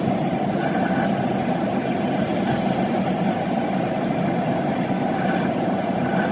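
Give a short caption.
Steady engine hum at idle, even and unchanging, heard from inside a parked vehicle's cabin.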